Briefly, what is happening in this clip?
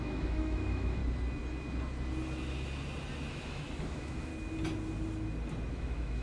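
Hong Kong double-decker electric tram running on its rails.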